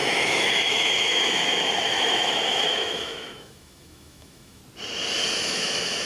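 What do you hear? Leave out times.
A woman breathing slowly and audibly in and out, close to the microphone.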